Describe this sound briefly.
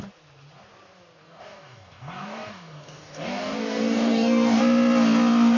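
Rally cars, among them a Volvo 240, driven hard on a gravel stage. The engines rise and fall in pitch through the gears in about four separate passes, each cutting off suddenly.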